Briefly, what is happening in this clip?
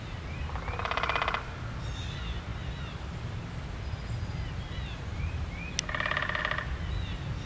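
Outdoor field recording of many birds chirping and singing.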